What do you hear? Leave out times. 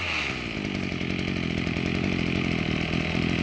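Maruyama MBS2630T 26cc two-stroke brush-cutter engine idling.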